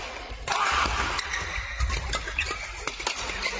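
Badminton rackets striking the shuttlecock in a quick doubles rally, a string of sharp hits at uneven intervals, over a steady low hum in the hall.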